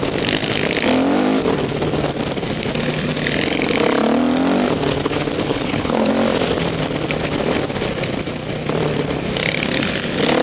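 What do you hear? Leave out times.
Dirt bike engine revving up and down over and over as it is ridden along a rough trail, the pitch constantly rising and falling with the throttle. Several brief loud rushes of noise break through along the way.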